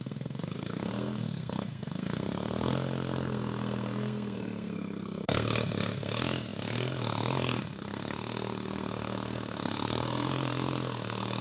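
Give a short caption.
Small motorcycle engine revving up and down over and over as it labours along a muddy dirt track, with a few sharp knocks and rattles from bumps along the way.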